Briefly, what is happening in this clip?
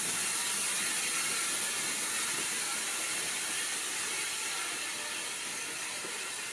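Steam tank locomotive passing close on the adjacent track.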